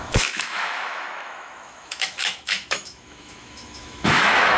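CZ 457 bolt-action .22 LR rifle fires once with a sharp crack about a third of a second in. Around two seconds in come four quick metallic clicks of the bolt being cycled for the next round, and near the end a sudden rushing noise rises and fades over about a second.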